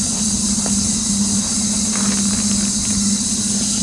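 Steady high-pitched insect chorus, like crickets, with a low steady hum underneath.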